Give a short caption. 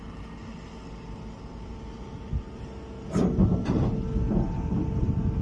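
Hydraulic straw baler running with a steady hum of its motor and pump.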